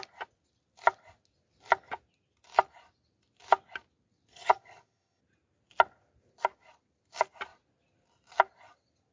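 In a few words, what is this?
knife chopping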